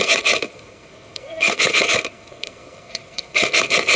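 Airsoft rifle firing three short bursts of rapid shots, about two seconds apart, each a quick string of sharp clicks.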